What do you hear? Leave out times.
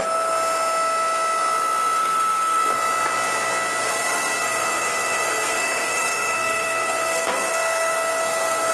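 Log splitter running under load, its motor and pump giving a steady whine as the ram forces a leather boot against the steel wedge.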